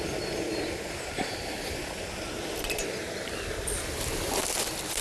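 Footsteps on a dirt woodland path littered with twigs and dead leaves: a few faint crunches, then a louder crackling step near the end.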